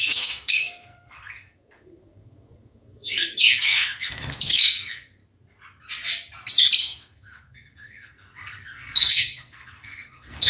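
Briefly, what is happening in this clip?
Peach-faced lovebirds calling: shrill chirps in short bursts.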